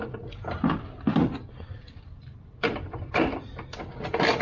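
Hand tools worked and handled on metal in a car's engine bay: several sharp metallic clicks and knocks, with a quiet gap in the middle and a quicker run of clicks near the end.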